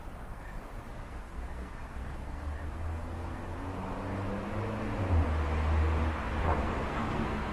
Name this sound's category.
Soundscapes > Urban